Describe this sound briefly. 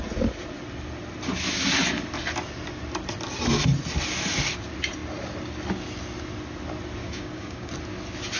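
A wooden craft stick stirring epoxy in a small plastic cup: faint scraping and a few light clicks over a steady low hum.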